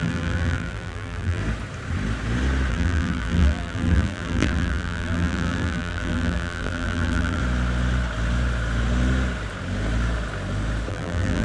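Land Rover Discovery TD5's five-cylinder turbodiesel engine pulling through deep mud, revving up and easing off again and again. A single sharp click about four and a half seconds in.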